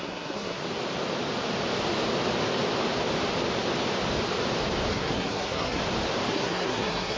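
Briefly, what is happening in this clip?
Steady rushing noise of the Antonov An-124-100M's four Progress D-18T turbofan engines on approach, heard from a distance.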